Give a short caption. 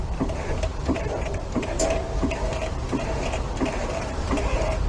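Hydraulic floor jack being pumped by its long handle to lift a car.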